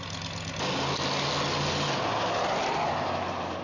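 Chevy 350 V8 with side-exit exhaust idling steadily, then, about a second in, louder as the truck accelerates away, the engine note rising briefly and then slowly fading.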